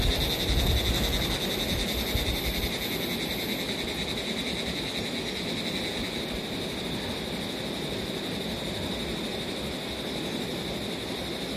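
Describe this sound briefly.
Steady high-pitched chorus of insects, a fast-pulsing buzz, over faint outdoor background.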